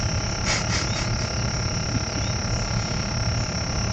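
A steady high-pitched insect chorus, crickets calling at dusk, over a low steady hum. A short knock or rustle comes just under a second in.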